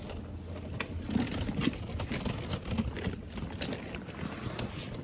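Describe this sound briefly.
Footsteps and movement along a paved forest path strewn with leaf litter: scattered light clicks and crackles over a steady low hum.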